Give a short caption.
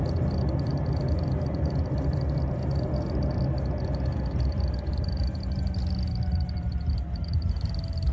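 Cabin noise inside an Embraer ERJ 145 regional jet with twin rear-mounted turbofans on landing.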